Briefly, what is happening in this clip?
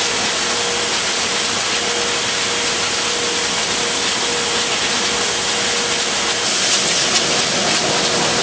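Glass-bottle forming machinery and conveyor running.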